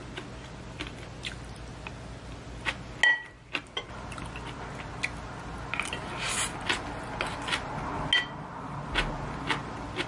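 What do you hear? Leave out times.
A spoon clinking and scraping against a ceramic bowl as rice with bean sprouts is mixed and eaten, with quiet chewing between the clinks.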